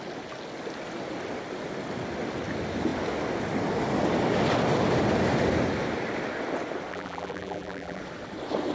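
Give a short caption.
Sea surf.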